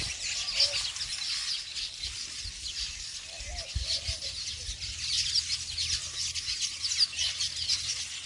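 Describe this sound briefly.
Many small birds chirping continuously in the background.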